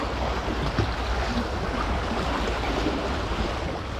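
Sea water washing against the rocks, with wind buffeting the microphone as a low rumble; a short click about half a second in.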